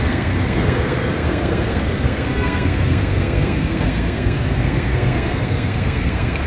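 Steady city street background noise: a low rumble of traffic.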